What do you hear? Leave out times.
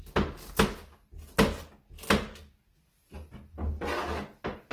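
Kitchen knife chopping green chili peppers on a cutting board.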